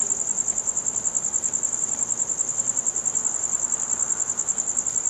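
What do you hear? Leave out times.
Crickets chirping in a continuous high, rapidly pulsing trill.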